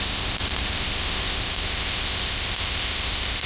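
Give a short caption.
Recording noise.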